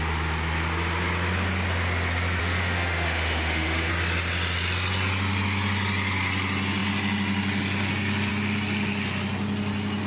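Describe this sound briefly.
Engine of an old flatbed log truck loaded with pine logs, running under load on a steep dirt forest track.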